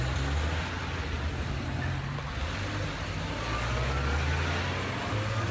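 Car engine and road noise: a steady low rumble of a car driving, with tyre and wind hiss over it.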